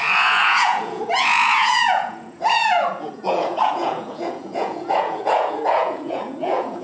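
Chimpanzees screaming: two long, loud, high calls in the first two seconds, then a quicker run of shorter calls, about three a second.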